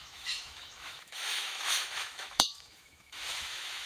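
Dry whole red chillies and spices rustling and crackling as they are stirred in a pan for dry-roasting, with one sharp clink about two and a half seconds in.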